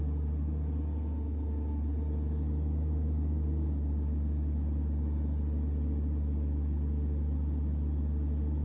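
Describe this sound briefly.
New Holland LS150 skid steer loader's diesel engine running steadily at working speed as the machine drives and turns.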